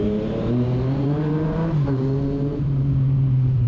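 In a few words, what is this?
motorcycle engine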